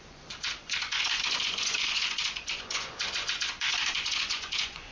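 Fast typing on a computer keyboard, keystrokes clicking in quick runs. It starts about half a second in, with a brief pause about five seconds in.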